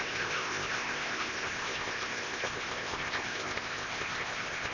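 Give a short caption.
Steady trickle and splash of water running in a garden pond's water feature, the flow falling into the pond.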